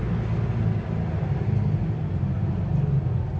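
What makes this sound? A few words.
rumble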